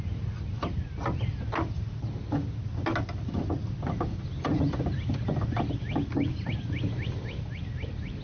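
Irregular clicks and knocks of a bulky H11 LED headlight bulb with a finned heat sink being worked and rotated into a tight headlight housing socket, with one sharper knock a little before halfway.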